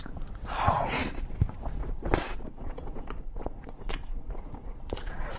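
Close-miked wet eating sounds from mouthfuls of a whipped-cream pancake: many small lip and tongue clicks and smacks, with a few longer, louder sucking sounds.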